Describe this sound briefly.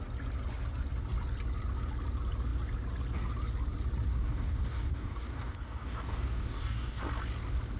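Water trickling and splashing steadily from an overhead tray filter down into an outdoor aquarium, with a low rumble underneath.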